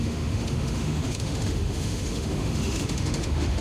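Fuso truck's diesel engine and road noise heard inside the cab while driving, a steady low drone.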